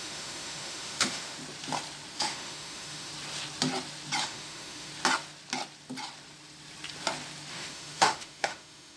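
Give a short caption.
Pork and liver strips sizzling in a frying pan while a metal spatula stirs them. The spatula clicks and scrapes against the pan in bursts.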